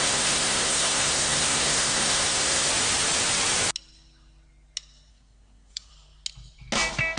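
Loud, steady TV-static hiss used as a transition effect, cutting off suddenly about four seconds in. A faint low hum and a few sharp clicks follow, and near the end a live band starts playing.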